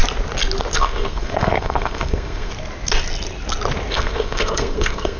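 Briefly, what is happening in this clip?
A person chewing and eating with the mouth, a meal of rice with dal and fish curry: many irregular, sharp mouth clicks and crunches.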